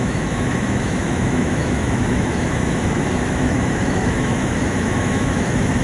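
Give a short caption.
Steady machinery noise of a silicone cable production line running, the even rush and hum of the extrusion and curing line and its extraction fans, with a few faint steady tones. It grows slowly louder throughout.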